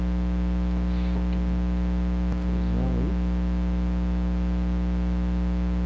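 Steady low electrical hum with a buzzy row of overtones, with a faint, short pitched sound about two and a half seconds in.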